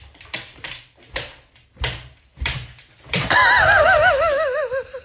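About six light knocks, roughly half a second apart, then a loud wavering whine that wobbles steadily in pitch and falls slowly for about two seconds.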